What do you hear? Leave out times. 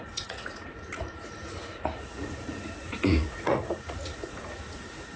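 Eating sounds at a table: fingers mixing rice on steel plates with light clinks, and a splash of dal poured from a bowl onto the rice.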